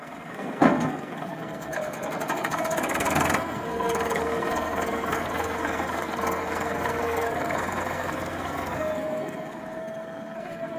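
Diesel engines of a JCB 3DX backhoe loader and a Swaraj 855 FE tractor running under load as the loader's arm pushes the stuck tractor, with a steady whine over the engine noise. A sharp loud knock comes about a second in, and a louder rapid clatter stops abruptly about three and a half seconds in.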